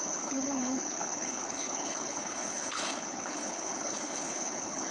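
Forest insects trilling in a steady, unbroken high tone. A baby makes a short coo about half a second in, and there is a single sharp click about three seconds in.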